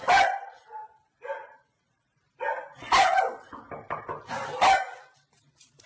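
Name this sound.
dog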